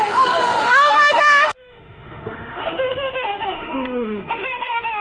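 Crowd of children shouting and squealing excitedly, then after an abrupt cut about one and a half seconds in, quieter voices and laughter.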